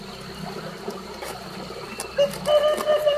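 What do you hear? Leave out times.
Rain-wet leafy greens being handled by hand.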